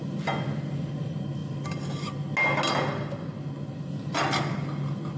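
Metal kitchenware clinking against an aluminium frying pan four times, the loudest about halfway through, over a steady low hum.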